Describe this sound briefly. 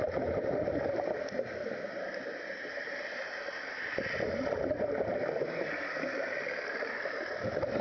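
Scuba regulator exhalations heard underwater.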